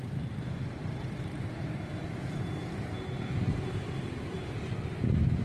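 Steady background noise of street traffic, with a louder low rumble near the end.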